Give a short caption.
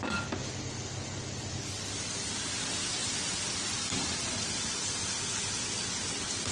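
Potato chunks deep-frying in hot oil, a steady sizzle, with a few light clinks of a wire skimmer against the pan as they are stirred.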